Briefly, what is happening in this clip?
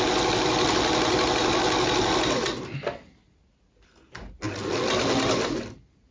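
Singer 221K Featherweight electric sewing machine stitching through fabric, running in three long runs with brief stops between, its pitch rising as the motor gets up to speed at each start.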